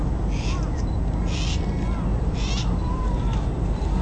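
A bird calling three times, short harsh high calls about a second apart, with faint chirps, over the low murmur of an outdoor crowd.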